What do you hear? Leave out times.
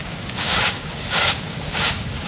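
Hand-tied dried-grass broom sweeping a flagstone floor.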